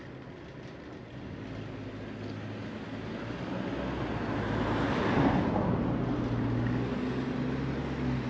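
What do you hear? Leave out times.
A car passes close by in the opposite direction.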